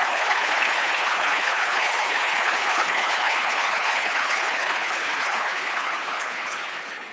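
Large audience applauding, a dense steady clatter of many hands that dies away over the last two seconds or so.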